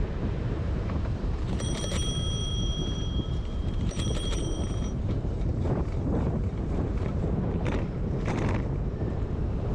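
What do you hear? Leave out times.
Wind rushing over the microphone of a camera on a moving bicycle, steady and loud.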